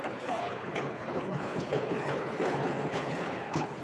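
Ice hockey arena ambience: a steady noisy background in the rink with indistinct voices echoing and a few short, sharp knocks.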